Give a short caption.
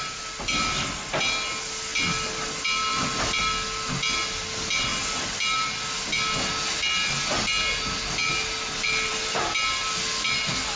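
Steam locomotive working.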